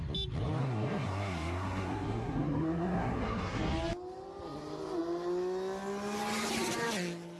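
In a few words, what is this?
motorcycle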